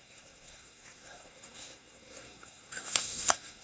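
Plastic packing around a folded saree crackling and rustling as it is picked up and handled, in a short cluster of sharp crinkles about two and a half seconds in, over quiet room tone.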